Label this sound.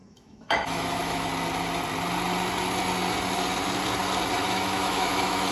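blender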